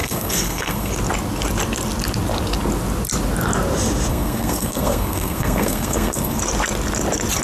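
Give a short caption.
Close-miked chewing of pasta and sausage, with soft wet mouth sounds and scattered small clicks.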